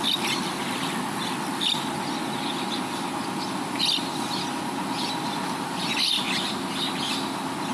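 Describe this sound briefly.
A flock of mynas calling.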